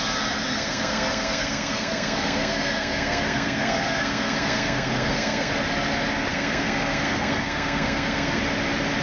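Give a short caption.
Log-sawing machine running steadily, its saw cutting lengthwise through a log: a continuous loud mechanical drone mixed with sawing noise.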